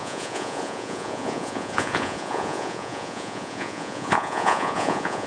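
Bowling alley din: a steady rumble of balls rolling on the lanes, with sharp clatters of pins being hit about two seconds in and again just past four seconds, the second the loudest.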